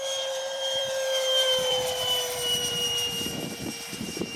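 Electric ducted fan of a radio-controlled F-22 Raptor model jet (Wemotec Midi Fan with Mega motor) whining in flight. The pitch steps up a little at the start, then slides gently lower as the model flies on. The whine is loudest about one and a half seconds in.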